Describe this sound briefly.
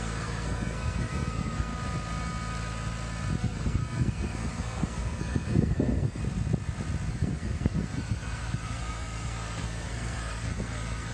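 New Holland compact tractor's diesel engine running steadily as the tractor drives across the field.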